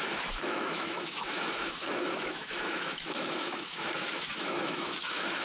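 Footsteps of a person walking through dry grass and leaves, a steady crunching about two to three steps a second.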